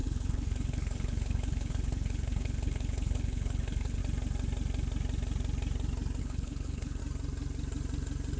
forklift running for a short time then shutting it off